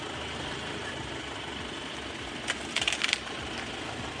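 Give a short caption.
A car engine idling steadily, with a few sharp knocks.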